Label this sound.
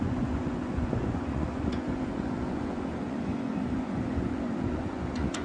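machinery hum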